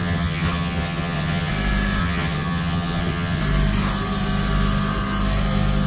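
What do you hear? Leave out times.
Electric dog-grooming clippers fitted with a #4FC blade running steadily as they shave through a Pomeranian's thick coat.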